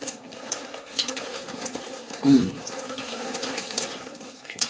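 Tap water running into a stainless steel sink, splashing as hair is rinsed under it.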